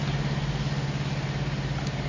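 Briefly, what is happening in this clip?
A steady low machine hum.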